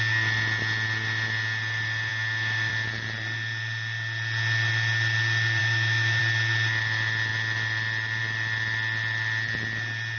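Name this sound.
milling spindle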